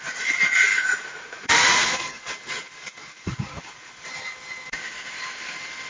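Electric drill running with a spinning abrasive attachment scouring rust off a meat grinder's steel auger: a steady motor whine under a hissing scrape, with a loud, harsh burst of grinding a little under two seconds in.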